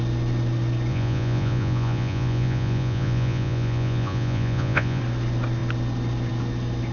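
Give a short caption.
Steady low hum and hiss of room or recorder background noise, with a few short sharp clicks.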